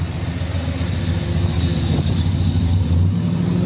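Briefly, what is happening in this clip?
1970 Chevelle SS's 396 Turbo-Jet big-block V8 running at a steady idle through its dual exhausts.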